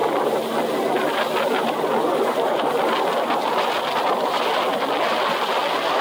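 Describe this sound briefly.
Jet ski engine running.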